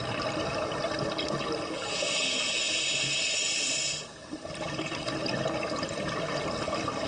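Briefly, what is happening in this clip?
Scuba diver breathing through a regulator underwater.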